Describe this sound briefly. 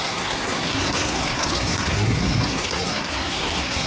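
Heavy rain mixed with hail pouring down: a steady, dense hiss with faint scattered ticks of stones striking.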